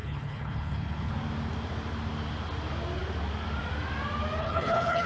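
Diesel locomotive engine running as the locomotive approaches. Past the middle its air horn comes on, rising in pitch and getting louder, then holds one steady note.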